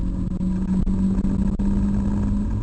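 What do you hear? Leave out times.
Mazda MX-5's four-cylinder engine heard from inside the cabin at track speed.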